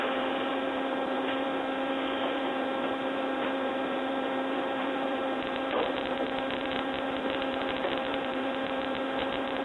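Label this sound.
electrical hum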